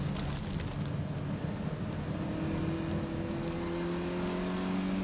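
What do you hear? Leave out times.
A Mk1 VW Golf's 1.8-litre fuel-injected four-cylinder engine under load, heard from inside the cabin over tyre and wind noise.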